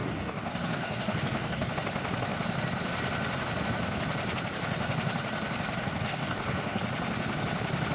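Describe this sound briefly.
RCAF CH-147F Chinook's twin turboshaft engines and tandem rotors running steadily on the ground: a dense, loud rotor wash with a thin, steady turbine whine on top.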